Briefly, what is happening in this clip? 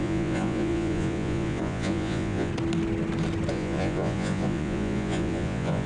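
Scattered light clicks and taps at irregular moments as hands work inside a small wooden trunk, pressing down its glued paper lining, over a steady faint hum.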